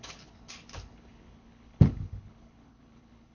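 Light taps and clicks of clay and tools being handled on a craft tabletop, then one heavier thump a little over one and a half seconds in, as of a lump of polymer clay set down on the cutting mat.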